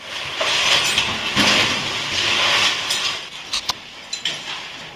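Cavers' oversuits and gear rustling and scraping against cave rock while climbing, swelling and dipping for a few seconds, followed by a few sharp knocks near the end.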